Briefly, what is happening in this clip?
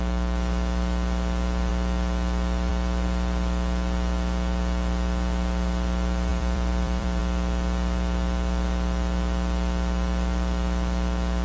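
Steady electrical mains hum with its stack of overtones over a faint hiss. It is all the audio track holds, because the lecture's sound was not recorded.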